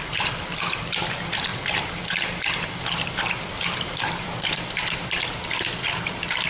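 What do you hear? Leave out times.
A Pembroke Welsh Corgi lapping water from a bowl.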